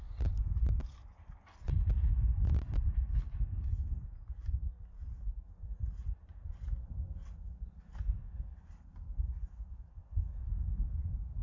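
Hand-tightening a battery chainsaw's side-cover knob to tension the chain: a few sharp clicks and knocks from the plastic and metal parts being handled. Under them runs a continuous low rumble on the microphone.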